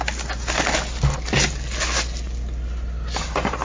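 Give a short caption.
Crinkling and rustling of packaging, with a few light knocks, as a cardboard trading card blaster box is picked up and handled.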